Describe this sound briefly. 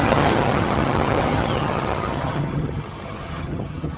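Street traffic noise: road vehicles passing steadily.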